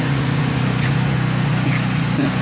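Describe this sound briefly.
An engine running steadily at an unchanging pitch, a low even hum.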